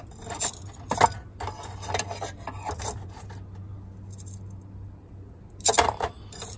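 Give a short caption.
Scattered light metallic clinks and scrapes in small clusters.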